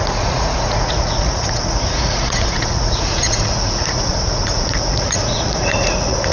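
Steady high-pitched chirring of insects over a low outdoor background hum. A few faint clicks are scattered through it, and one sharp click comes about two and a half seconds in.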